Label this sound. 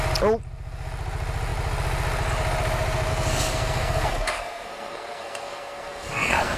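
motorcycle engine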